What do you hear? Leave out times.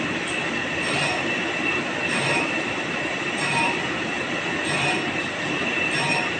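Large lathe turning an injection-molding screw while a grinding wheel grinds its flights: a steady high squealing whine over machine noise.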